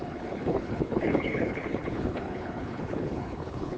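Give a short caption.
Wind buffeting the microphone on an open ship's deck over a steady low machinery rumble.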